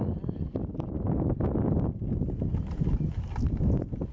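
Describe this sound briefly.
Strong wind buffeting the camera microphone.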